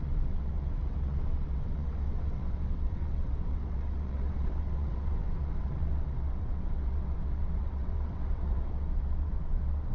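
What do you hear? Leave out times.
Car engine and road noise heard from inside the cabin while driving, a steady low rumble whose engine note slowly rises and falls several times as the car speeds up and eases off.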